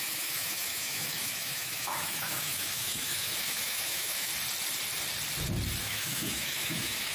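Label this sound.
frying chicken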